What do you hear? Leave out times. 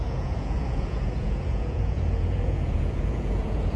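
Truck engines running as a semi tractor-trailer pulls away and a pickup towing a loaded car-hauler trailer drives closer.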